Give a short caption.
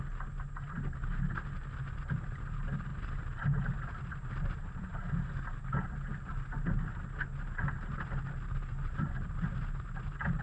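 Steady low rumble of a small outboard fishing boat riding on choppy water, with frequent small knocks and slaps from the hull and gear throughout.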